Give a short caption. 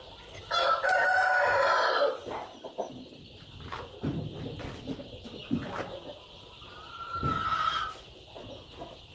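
Chickens clucking with short calls.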